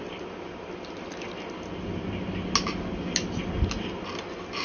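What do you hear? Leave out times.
Chopsticks and a metal spoon working noodles in a bowl of broth: faint wet sloshing and dripping.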